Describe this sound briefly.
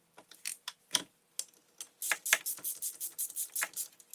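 Quick runs of metallic clicks and ticks as a screwdriver drives in the through-bolts of a 6-volt Autolite starter during reassembly, with scattered single clicks and taps of metal parts between the runs.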